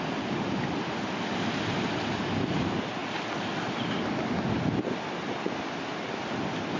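Steady roar of river water pouring over a dam into whitewater, with wind gusting on the microphone.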